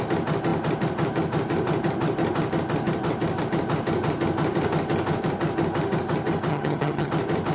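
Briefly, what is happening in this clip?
CNY computerized embroidery machine stitching a test design after repair, its needle going at a fast, steady rhythm while the hoop carriage shifts the fabric.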